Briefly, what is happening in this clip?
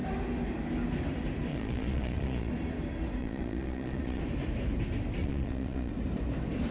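Freight cars rolling past close by: a loud, steady rumble of steel wheels on the rails, with clattering as the wheels cross the rail joints.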